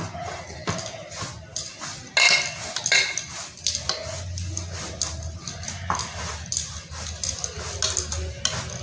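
A metal spoon clinking and scraping against a stainless steel plate of egg curry, in irregular light clicks and knocks, loudest a little under two and a half seconds in.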